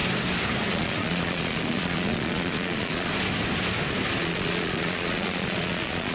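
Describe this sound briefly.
Boeing 787 jetliner landing on a wet runway in rain: steady jet-engine noise blended with rain hiss.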